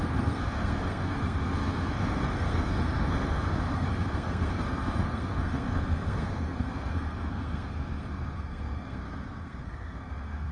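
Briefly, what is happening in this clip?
Motorcycle on the move: wind rushing over the microphone over the engine's low running note.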